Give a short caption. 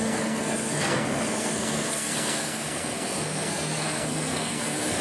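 Log debarker (rounding machine) of a veneer peeling line running with a log in its rollers: steady mechanical noise over a low motor hum.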